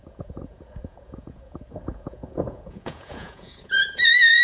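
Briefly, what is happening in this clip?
A run of irregular soft knocks and taps.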